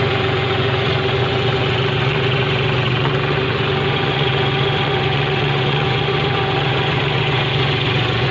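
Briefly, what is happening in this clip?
John Deere 5050 four-wheel-drive tractor's three-cylinder diesel engine running steadily under heavy load while it drags a rear-mounted land-levelling blade through loose soil.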